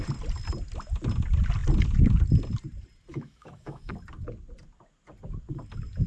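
Water lapping and slapping against the hull of a small aluminium boat, a run of irregular knocks over a low rumble. It is louder in the first half, eases off around the middle, and picks up again near the end.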